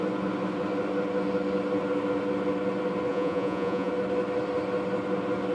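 Schaublin 125 CNC lathe running under its new LinuxCNC control, a steady mechanical hum with a whine, as the servo-driven axes move the tool in toward the steel bar, not yet cutting.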